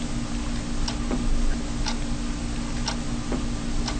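Clock ticking faintly about once a second, over a steady low hum.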